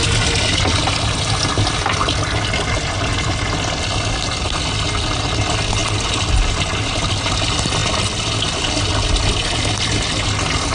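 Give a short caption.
Steady running, trickling water, with a few light knocks and clicks.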